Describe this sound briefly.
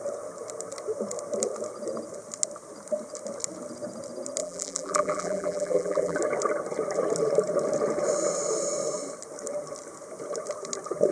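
Scuba diver breathing through a regulator underwater.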